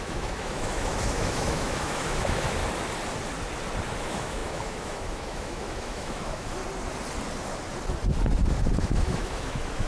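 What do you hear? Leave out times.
Sea surf washing and breaking over shore rocks, with wind buffeting the microphone.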